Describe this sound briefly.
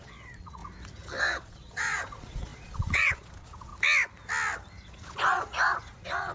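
A flock of house crows cawing over and over, short calls coming in quick bunches and sometimes overlapping.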